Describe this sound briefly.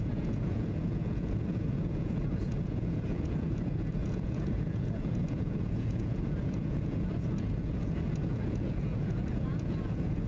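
Steady, low cabin noise inside a Ryanair Boeing 737 on final approach, with engines and airflow over the extended flaps heard from a window seat beside the wing.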